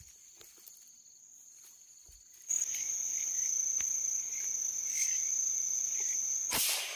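Crickets chirring in a steady high trill that becomes much louder about two and a half seconds in, and one sharp gunshot about six and a half seconds in: the shot that brings down a jungle fowl roosting in the trees.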